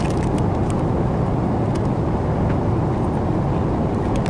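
Steady drone of an airliner cabin in cruise, the engine and airflow noise heard from a passenger seat. On top of it, light rustling and clicks of a paper wrapper and small plastic toiletry tubes being handled.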